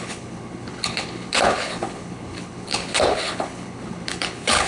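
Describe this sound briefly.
Chef's knife slicing down through a red onion half and striking a wooden cutting board. Each stroke is a short crunch and knock, about ten in all with pauses between, often in quick pairs.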